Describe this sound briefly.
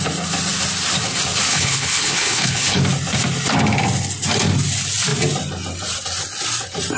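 A wet cotton rag rubbing and wiping over the plastic shelves and crisper cover inside a refrigerator, in uneven strokes with short pauses.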